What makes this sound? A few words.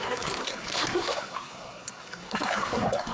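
wading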